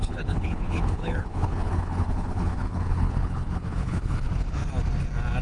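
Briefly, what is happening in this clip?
Car cabin noise at freeway speed.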